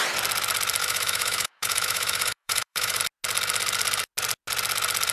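A short falling whoosh, then rapid mechanical clicking in bursts that cut off suddenly several times.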